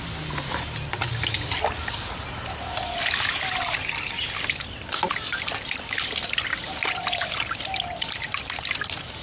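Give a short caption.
Water sloshing and trickling in a stainless steel bowl as whole koi fish (climbing perch) are rinsed by hand and lifted out into another steel bowl.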